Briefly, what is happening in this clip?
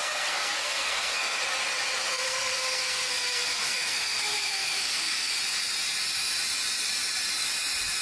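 Compressed air from a high-pressure air bottle, filled to about 1500 PSI, hissing steadily through an opened ball valve and vinyl hose into a homemade ripstop-nylon avalanche airbag as it inflates.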